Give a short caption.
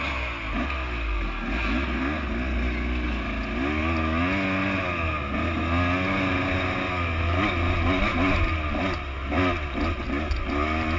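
Dirt bike engine running under way, its pitch rising and falling constantly as the throttle is worked over rough trail.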